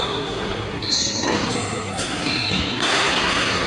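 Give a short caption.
Sports shoes squeaking in short, high chirps on a wooden sports-hall floor as badminton players move, with a few sharp racket hits on the shuttlecock.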